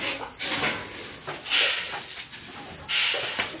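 Dry animal feed being scooped out of a feed bag or bin, heard as three short rustling, pouring bursts.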